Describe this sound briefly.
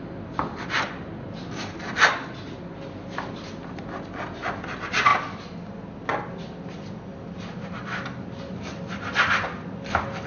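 A table knife scraping and cutting on a countertop, spreading apple jam over a sponge cake sheet and trimming its crusty edges: irregular short scrapes and cuts, some sharper than others, over a steady low hum.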